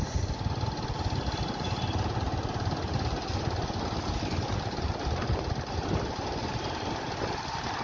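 Motorcycle engine running while riding along, with steady wind and road noise on the microphone.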